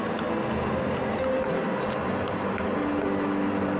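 A few faint scrapes and taps of a silicone spatula against a ceramic bowl and a steel pressure cooker pot as masala is spooned out, over a steady background hum.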